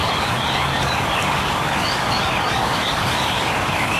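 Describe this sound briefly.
Swans honking among the dense chirping of many other birds, over a steady low hum of distant traffic.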